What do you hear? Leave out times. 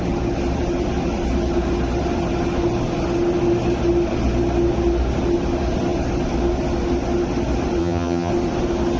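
Steady low rumble and hum of a station platform's background machinery, with one constant mid-pitched tone and no rise or fall.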